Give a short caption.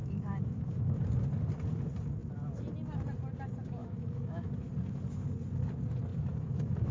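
Steady low rumble of a moving vehicle's engine and road noise, heard from inside the vehicle as it drives along.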